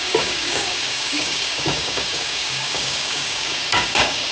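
Fries deep-frying in hot oil in a square pan: a steady sizzle with scattered small pops, and two sharp knocks close together about three and a half seconds in.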